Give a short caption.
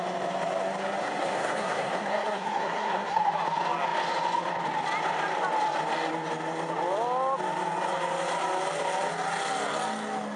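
Several banger cars' engines revving together in a destruction derby, their pitches rising and falling over one another, with occasional sharp knocks.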